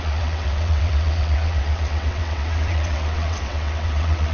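Steady low rumble of diesel trains at a station platform, as a diesel locomotive-hauled train approaches and a diesel railcar stands nearby, with faint voices in the background.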